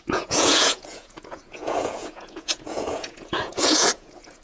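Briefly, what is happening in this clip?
Close-up eating sounds of two people eating noodles.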